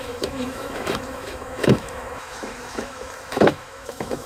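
Honeybees buzzing steadily around an open hive. Two short, much louder sounds stand out, about two seconds in and again about three and a half seconds in.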